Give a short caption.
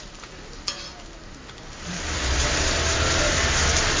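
Metal tongs clicking and scraping on a flat-top griddle and a melamine plate as pan-fried dumplings are lifted off, over a light sizzle of oil.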